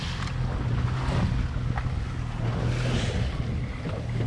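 Small fishing boat's engine running with a steady low hum, under wind on the microphone and surges of water noise.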